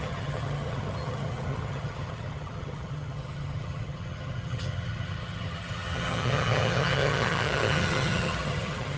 Zhongzheng 2nd Rd., Yingge Dist., New Taipei City - In the bamboo forest
In the bamboo forest, Traffic Sound, Traveling by train
Zoom H4n XY+Rode NT4
New Taipei City, Taiwan, 29 November 2011, ~14:00